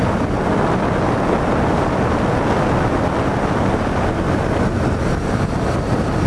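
Steady wind noise rushing over a GoPro microphone on a Yamaha FZ-07 motorcycle riding at speed, with the bike's running and road noise mixed in beneath.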